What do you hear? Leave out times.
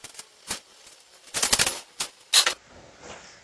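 Water spinach and other greens handled by hand in plastic bowls: a few short clicks.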